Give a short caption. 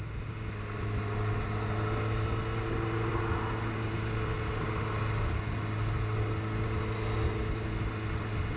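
BMW S1000R's inline-four engine under way.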